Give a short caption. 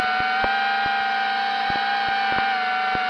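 Quadcopter drone's electric motors and propellers whining steadily, heard up close through the drone's own camera. The pitch dips and rises slightly a few times as it comes down, with scattered clicks.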